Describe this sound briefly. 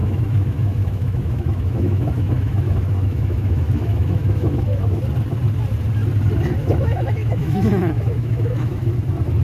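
A vehicle engine running steadily with a low drone while on the move.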